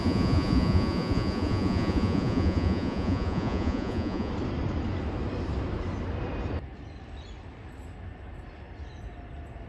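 Freight train of box wagons rolling away along the line, a steady rumble of wheels on rail that slowly fades. About two-thirds of the way through the sound drops suddenly to a much quieter background.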